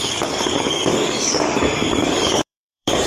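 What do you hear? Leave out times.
Many fireworks and firecrackers going off at once: a dense, continuous crackle of bangs and pops.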